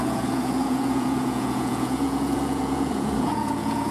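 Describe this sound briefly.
Diesel engine of a Kubota compact tractor on iron cage wheels, running under load as it works to climb out of deep paddy-field mud. The engine note drops and rises again a few times.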